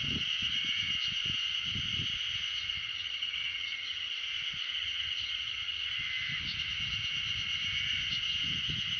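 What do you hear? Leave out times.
A chorus of Ezo-haruzemi spring cicadas (Terpnosia nigricosta) drones high and steady throughout.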